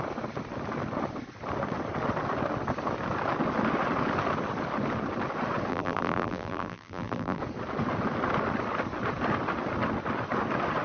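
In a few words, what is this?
wind noise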